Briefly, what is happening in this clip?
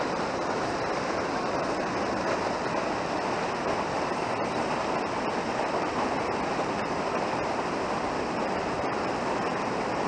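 Fast-flowing mountain river rushing over a stony bed, a steady, even rush of water.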